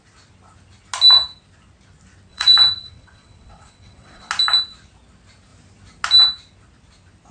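Four button presses on a B6 Pro hobby battery charger, each a click with a short high beep, spaced about one and a half to two seconds apart. The charger is being stepped through its program-select menu to NiMH battery mode.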